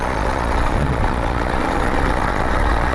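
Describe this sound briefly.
Scania trucks' diesel engines running steadily as the trucks drive slowly around the yard.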